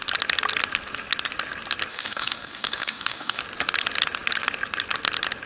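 Raindrops striking the camera and its microphone on a moving motorcycle: a dense, irregular patter of sharp ticks.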